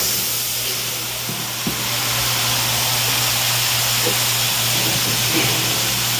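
Marinated goat meat hitting hot oil and sugar in a caldero: sizzling that starts suddenly as the meat goes in, then settles into a steady hiss.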